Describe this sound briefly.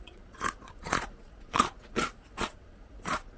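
Close-up chewing of crunchy shrimp-curry rice cracker sticks.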